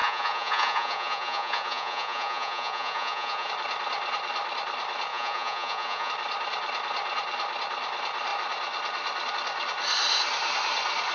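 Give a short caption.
Recorded EMD 8-567 diesel engine sound played by a model locomotive's DCC sound decoder through a small speaker, with no deep bass.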